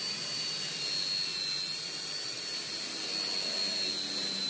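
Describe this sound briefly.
Electric rotary car polisher running against a car door's painted panel, buffing dull, faded paint.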